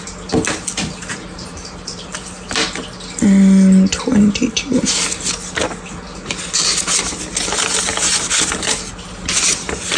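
Paper banknotes being counted and flicked through by hand: crisp rustles and snaps of the bills, busier in the second half. A brief hum from a person's voice about three and a half seconds in.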